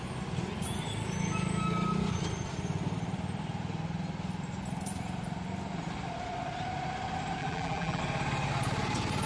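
Truck engine running steadily with road traffic passing, the engine noise growing louder near the end.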